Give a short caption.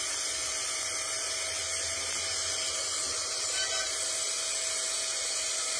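Angle grinder running steadily with its disc against the steel end of a hydraulic cylinder rod: a steady high motor whine over a continuous grinding hiss as the rod is turned by hand.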